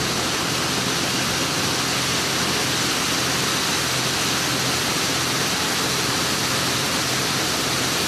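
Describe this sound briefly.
Steady rushing road and wind noise from a vehicle driving at an even speed, with a constant low engine drone underneath.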